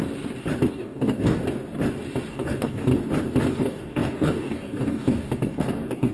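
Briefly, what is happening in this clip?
Many fireworks and firecrackers going off at once: a dense, irregular crackle of bangs and pops that never lets up.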